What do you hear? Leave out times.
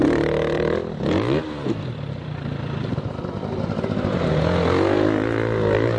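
Enduro dirt bike engines revving hard and dropping back, again and again, the pitch sweeping up and down.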